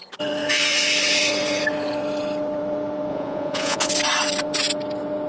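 Wood lathe running with a steady hum while a compressed-air blow gun hisses in blasts: a long blast about half a second in, then short sharp ones around three and a half seconds in. At the very end the lathe's hum starts to drop in pitch as it spins down.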